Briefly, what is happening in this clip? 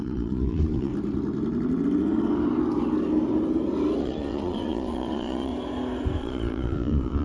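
RC scale crawler's electric motor and geartrain whining at crawling speed.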